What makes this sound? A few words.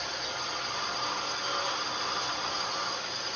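machinery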